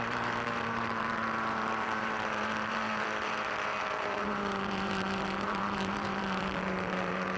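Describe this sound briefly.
Suzuki V-Strom 650's V-twin engine running on the move, with steady wind rush over the bike-mounted microphone.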